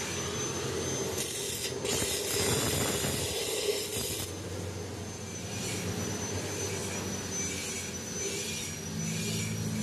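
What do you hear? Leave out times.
Metal-cutting work on a Yamaha Mio exhaust muffler, cutting the coiled pipe inside it.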